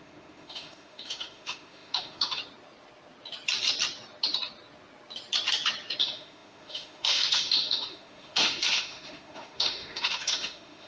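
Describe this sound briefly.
Computer keyboard typing in short bursts of clicking keystrokes.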